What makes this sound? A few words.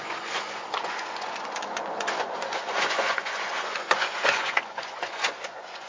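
airbag fabric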